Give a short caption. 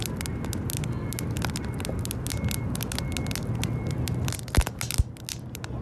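Wood campfire crackling.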